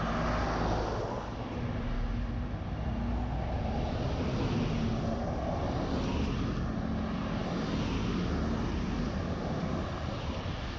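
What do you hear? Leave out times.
Scania bus on the move, heard from a camera mounted on the outside of the body: a steady rumble of engine and tyre noise with wind on the microphone. Other vehicles swish past several times.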